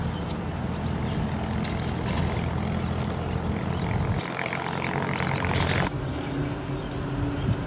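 A low, steady engine hum that drops away abruptly about four seconds in and comes back about five and a half seconds in.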